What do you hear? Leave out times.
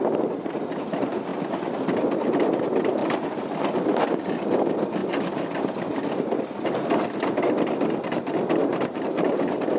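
Summer toboggan sled running fast down a stainless-steel trough.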